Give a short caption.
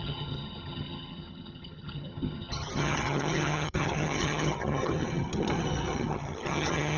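Electrolux Turbo Limpeza 10.2 kg top-loading washing machine running with water in the drum on a replacement control board, a steady churning.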